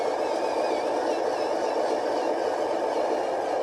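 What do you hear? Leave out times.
Remote-control scale dump truck running.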